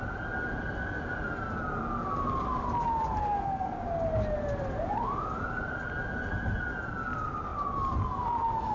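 Police siren on a wail, twice rising quickly in pitch and then falling slowly, over steady road and engine noise.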